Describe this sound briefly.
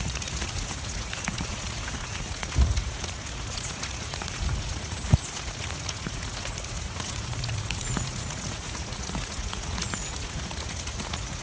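Ice-glazed tree branches crackling as the ice melts: scattered light ticks and patters of falling ice and drips.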